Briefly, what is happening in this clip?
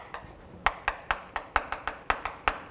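Chalk tapping and clicking against a blackboard while characters are written.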